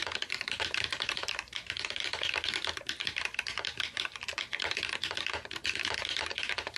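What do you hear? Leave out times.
Continuous fast typing on a Sneakbox AVA custom mechanical keyboard with a brass plate, case foam, lubed and filmed Tecsee Ice Candy switches and ePBT keycaps.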